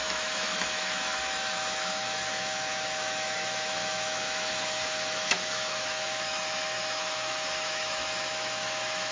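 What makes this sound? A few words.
vacuum cleaner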